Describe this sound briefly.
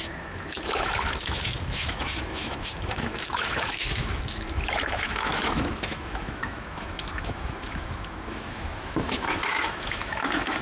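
Water splashing and dripping in short, irregular bursts as a wet sponge from a bucket is worked over an African elephant's trunk tip to clean off paint.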